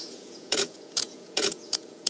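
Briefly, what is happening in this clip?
Camera shutters clicking irregularly, single shots and quick runs of frames, over a faint steady hum.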